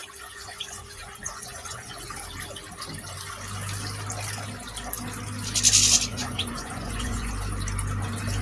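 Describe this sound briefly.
Water trickling and dripping in a small decorative rock fountain.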